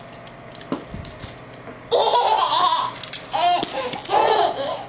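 Infant laughing in three bouts, starting about two seconds in.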